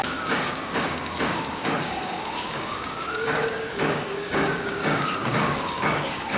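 A faint siren wails slowly, falling, rising and falling again over several seconds, over a steady high-pitched insect drone. A short knock comes just after the start.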